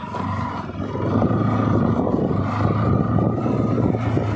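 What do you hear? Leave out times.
Motorcycle engine running under way, with wind noise on the microphone.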